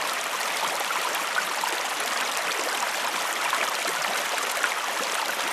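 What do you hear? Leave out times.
Shallow river water rushing and splashing steadily over a low rock ledge: an even, mostly high-pitched rush with little deep rumble.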